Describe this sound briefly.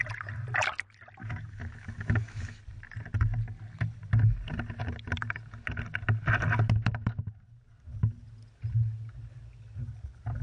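Muffled water sloshing and a low rumble, heard through an action camera's waterproof housing as it comes out of the sea, with clusters of sharp knocks and splashes as the housing is handled and bumps against a hard plastic surface.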